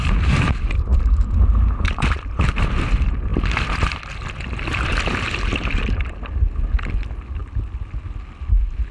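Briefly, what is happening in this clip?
Ocean waves and whitewater sloshing and splashing against a foam surfboard, heard through a camera mounted on the board's nose, with a constant low rumble and many small knocks.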